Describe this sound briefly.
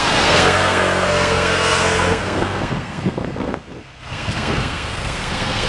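Street traffic: vehicle engines running close by in slow-moving traffic.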